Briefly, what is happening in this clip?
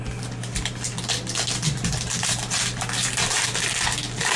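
Plastic wrapper of a sports trading-card pack crinkling and crackling as gloved hands handle it.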